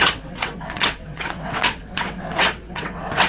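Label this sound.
hand clapping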